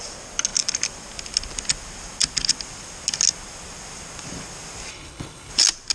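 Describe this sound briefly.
Scattered sharp metallic clicks and clacks from a Mosin Nagant bolt-action rifle's action being handled.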